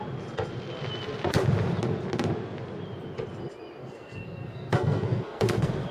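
Aerial firework shells bursting in a string of booms over a continuous echoing rumble, the loudest about four and a half seconds in.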